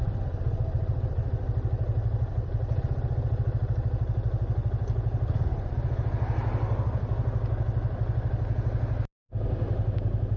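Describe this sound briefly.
Yamaha FZS25 motorcycle's single-cylinder engine running steadily, at a stop in traffic and under way.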